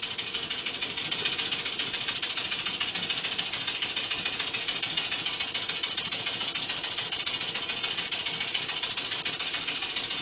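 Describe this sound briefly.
Model Southworth rotative boiler feed pump running on compressed air: a fast, even mechanical ticking over a steady hiss of air. It is running unloaded, not pumping water.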